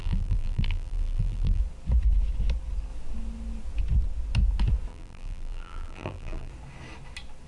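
Handling noise: uneven low thuds and rumble with scattered light clicks and knocks as the camera is zoomed out and the wired electric bell is moved about on a wooden tabletop.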